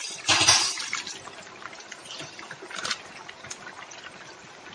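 Milk poured from a plastic packet into a pan of thick curry masala, trickling and splashing as the packet is squeezed empty. A short, loud noise about half a second in, and a smaller one about three seconds in.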